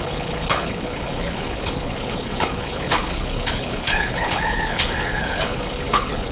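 A fresh green coconut being hacked open with a blade on a wooden chopping stump: about nine sharp chops at uneven intervals, the loudest about four and a half seconds in. A drawn-out pitched call sounds over the chops from about three and a half to five and a half seconds in.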